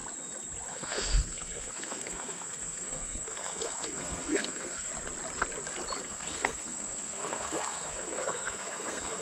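Steady rush of a fast-flowing river, with a few faint knocks scattered through it and a thin steady high tone above.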